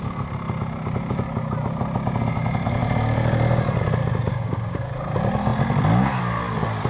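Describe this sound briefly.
Vintage trials motorcycle engines running at low revs, with the throttle blipped as the bikes climb over rocks.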